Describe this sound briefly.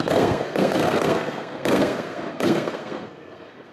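A 28-shot, 500-gram consumer firework cake (Patriotic Waves) firing.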